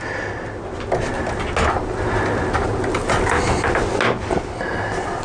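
Handling noise from an armored fiber optic cable being worked by gloved hands: a few sharp clicks and knocks over light rustling as the cable and its rip cords are handled.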